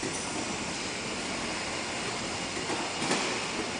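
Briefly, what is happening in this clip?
Veneer core builder machinery running.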